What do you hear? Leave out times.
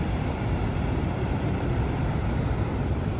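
Niagara Falls: a loud, steady rush of heavy water going over the brink, deep and rumbling, with no change in level.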